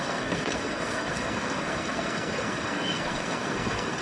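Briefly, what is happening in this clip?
River water flowing steadily, a constant rushing hiss.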